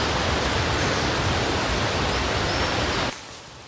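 Loud steady rushing noise with a rumbling low end that cuts off suddenly about three seconds in, over two faint high chirps.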